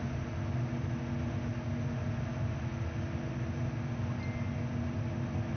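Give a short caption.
Steady running noise heard from inside a Kelana Jaya Line LRT train moving along elevated track: an even rumble of wheels on rails with a steady low motor hum.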